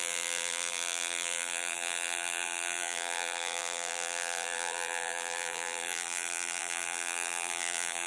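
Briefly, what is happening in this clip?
Revlon hair dryer running on its high setting: a steady rush of air with a faint hum.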